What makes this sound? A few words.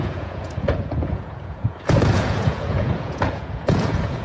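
fireworks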